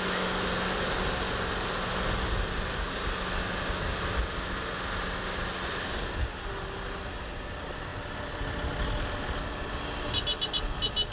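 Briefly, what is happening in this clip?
Diesel engines of a Kubota tractor and a Kubota combine harvester running steadily.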